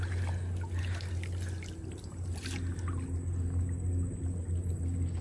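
Water trickling and splashing softly as a gill net is hauled up out of the water, over a steady low hum.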